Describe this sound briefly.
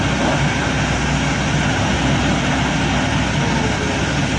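Steady running noise of a train heard from inside its rear carriage while it travels along the line.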